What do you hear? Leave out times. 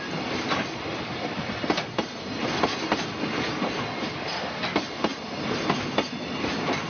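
Freight train of container flatcars rolling past close by, the wheels clacking over the rail joints again and again over a steady rolling roar.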